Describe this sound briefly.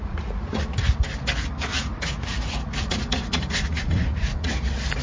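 Bristle paintbrush scrubbing liquid rust converter into a rusty metal tank.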